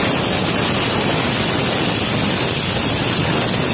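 Stovetop pressure cooker whistling: steam blasts out past the weighted whistle on the lid in a loud, steady hiss with a shrill high edge. It is one of the whistles that show the cooker is at full pressure.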